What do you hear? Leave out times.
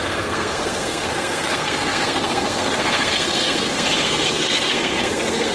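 Diesel-electric locomotives, a GM 421 class leading an ALCO 48 class, working hard under load as they approach round a curve and pass close by. The engine drone is steady.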